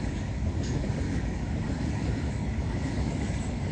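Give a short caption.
Freight wagons of a goods train rolling past at speed.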